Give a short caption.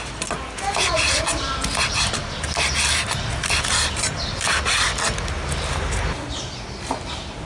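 Large kitchen knife slicing fresh cabbage into thin shreds on a wooden cutting board.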